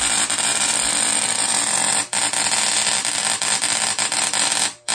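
Homemade 40-watt spark-gap Tesla coil, fed by a 5,000-volt neon sign transformer, running and throwing purple streamers: a steady, loud hissing buzz from the spark gap and arcs. It cuts out briefly twice, about two seconds in and just before the end.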